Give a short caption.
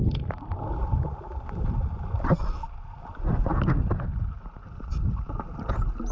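Underwater sound on a snorkeler's camera: surging low rumble of moving water and bubbles.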